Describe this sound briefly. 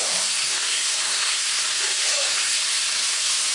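Flour-dusted chicken pieces frying in oil in a wok, a steady sizzle. The skin has crisped on the underside and the pieces are about to be turned.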